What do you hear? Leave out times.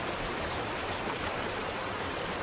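Shallow river running over a stony bed: a steady, even rush of flowing water.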